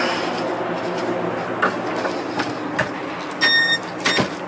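Hand work on the boat seat's bolts: scattered clicks and knocks, a brief squeak about three and a half seconds in, and a loud short rasp at the very end, over a steady low hum.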